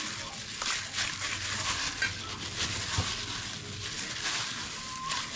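Food being stirred with a utensil, which scrapes and clicks against the bowl or pan in quick irregular strokes over a steady hiss.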